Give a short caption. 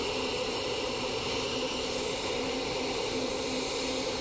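Boeing 777-200ER turbofan engines running steadily on the ground during an engine run-up: a loud, constant whine over a rushing hiss.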